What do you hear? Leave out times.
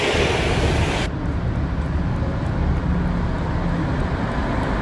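Scania Citywide 12LF city buses driving past in three separate passes.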